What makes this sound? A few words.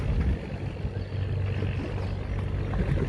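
boat engine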